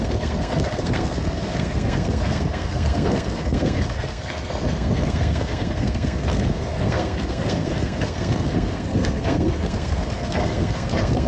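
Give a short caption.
Fishing boat's engine running steadily under the hiss of water sprayed over the sea, with scattered knocks and slaps as skipjack tuna land on the deck.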